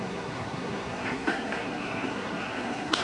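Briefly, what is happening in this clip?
Steady mechanical hum of a household appliance in a quiet room, broken by a few brief sharp sounds.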